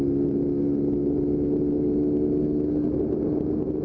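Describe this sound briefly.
Yamaha Factor 150's single-cylinder four-stroke engine accelerating hard in a motorcycle race, heard from the rider's seat with wind noise. Its pitch climbs in each gear and drops back at several gear changes.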